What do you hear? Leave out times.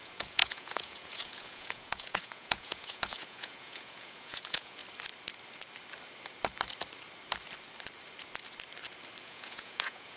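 Dry twigs and small dead branches snapping as they are broken off and broken up by hand: many irregular sharp cracks and crackles over a faint hiss.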